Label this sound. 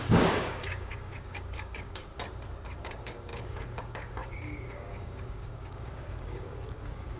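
ratchet wrench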